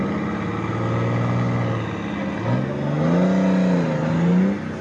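Off-road trophy buggy's engine revving under load as it works in a deep mud pit: a steady rev, then about two and a half seconds in a surge that climbs, holds and falls back, easing off near the end.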